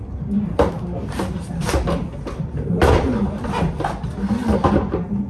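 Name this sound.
handling clatter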